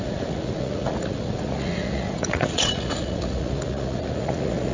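Steady low outdoor rumble, with a few sharp clicks and knocks of handled fishing gear about two and a half seconds in.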